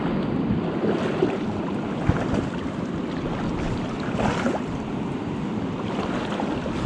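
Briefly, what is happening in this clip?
Steady rush of river current flowing past the bank, with wind buffeting the microphone and a few small scattered ticks.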